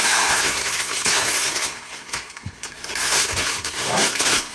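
Gift-wrapping paper being torn and crumpled off a cardboard box, in two spells of ripping and rustling with a short lull in the middle.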